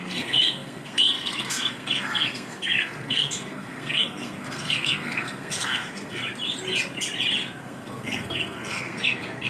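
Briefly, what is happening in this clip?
Budgerigars chirping and chattering in many quick, short calls.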